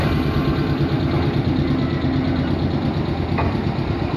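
Nankai 7100-series electric train standing at the platform with its onboard equipment humming steadily, just before departure. Two short sharp knocks come about a second apart near the end, the second louder.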